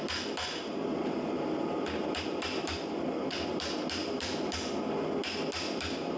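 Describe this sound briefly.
Hand hammer striking a hot steel oak leaf clamped in a bench vise: quick, uneven blows over a steady rushing noise.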